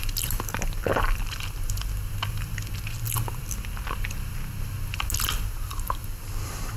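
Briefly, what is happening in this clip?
Mouth sounds of someone sucking on a hard-candy lollipop close to the microphone: scattered, irregular wet clicks and smacks, over a low steady hum.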